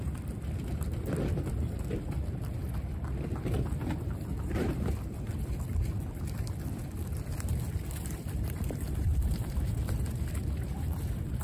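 Guinea pigs munching fresh greens and hay close up, with scattered crisp crunches and rustles, over a steady low rumble of wind on the microphone.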